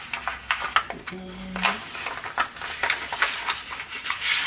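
A sheet of Tant origami paper crinkling and rustling as it is creased and folded by hand, with many small, irregular crackles.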